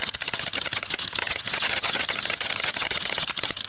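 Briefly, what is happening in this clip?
Peacock Fan four-tube ground fountain firework spraying sparks: a steady, loud hiss with dense crackling.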